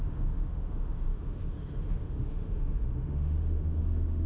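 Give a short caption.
In-cabin sound of a 2021 VW Passat's 2.0 TDI four-cylinder diesel (122 hp) at motorway speed: a steady road-and-engine rumble whose engine note sinks slowly as the car slows.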